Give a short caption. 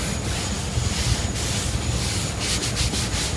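A towel rubbing back and forth over the textured plastic rear panel of a Yamaha FJR1300 motorcycle, wiping it down to rinse off dust, with a steady scrubbing hiss.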